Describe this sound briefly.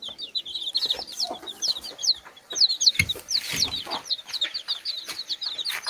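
A brood of native chicken chicks peeping non-stop.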